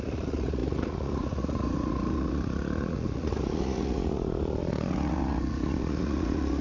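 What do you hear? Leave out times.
Supermoto motorcycle engine running under way, recorded on the rider's helmet camera, with steady road and wind noise.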